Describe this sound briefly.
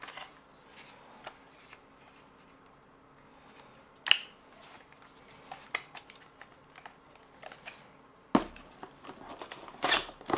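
Irregular sharp clicks and clacks of an ARP9 gel ball blaster's plastic and metal parts as it is handled and its parts are worked.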